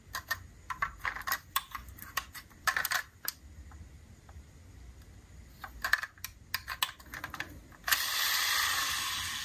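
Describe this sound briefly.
Diecast model cars and their packaging being handled: irregular light clicks and clacks, a pause, another run of clicks.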